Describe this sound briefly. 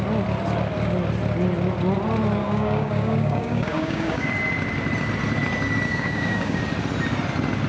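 Rally car engines revving hard through a cone slalom.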